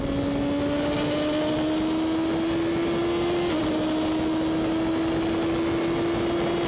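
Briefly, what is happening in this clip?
Reynard Inverter race car engine heard onboard at racing speed, pulling up through the gears: the pitch climbs and drops back at each of several upshifts.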